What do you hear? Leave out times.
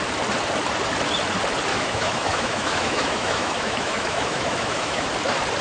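Steady rush of flowing water.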